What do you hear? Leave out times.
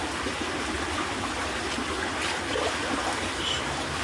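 Shallow water trickling and splashing steadily over the forest floor, a small stream running through leaf litter.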